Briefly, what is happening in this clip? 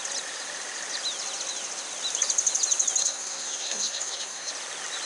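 Desert field ambience: many short, high chirping bird calls scattered throughout.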